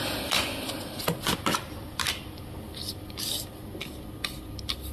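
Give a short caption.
Tarot cards being drawn and laid down one by one on a hard tabletop: scattered soft taps and slides.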